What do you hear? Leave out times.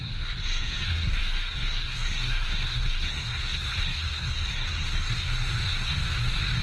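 Volvo 740/940-series car driving on a wet road: its engine running steadily under a constant rush of wind and tyre hiss.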